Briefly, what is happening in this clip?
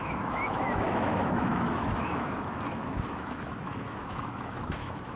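Street traffic going past.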